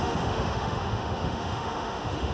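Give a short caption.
Small Gulf of Mexico waves breaking and washing up onto a sandy beach.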